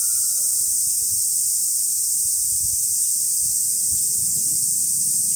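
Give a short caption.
Cicadas in loud, steady, high-pitched chorus.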